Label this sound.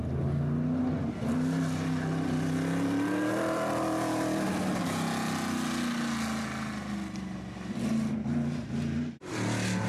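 race car engine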